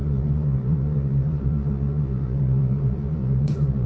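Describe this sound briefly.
Steady low hum.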